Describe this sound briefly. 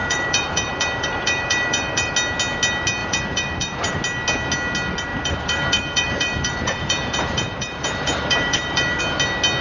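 Freight cars rolling past with wheel and rail noise, under the rapid, steady ringing of a level-crossing bell.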